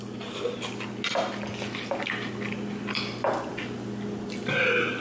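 Eating at a plate: a metal fork clicks and scrapes against the plate about five times while saucy noodles are chewed, over a steady low hum.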